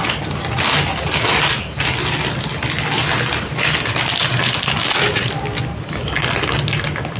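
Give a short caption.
Clear plastic zip bag of furniture assembly hardware handled in the hands: the bag crinkles and the metal screws, bolts and Allen key inside clink together in irregular bursts.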